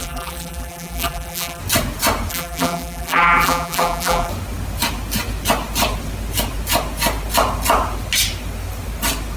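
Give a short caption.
Chef's knife chopping fresh herbs on a wooden cutting board.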